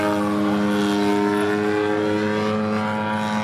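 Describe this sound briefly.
Petrol engine and propeller of a large radio-controlled Extra 300 LX aerobatic plane in 3D flight. The pitch rises and falls rapidly as the throttle is worked in a hover.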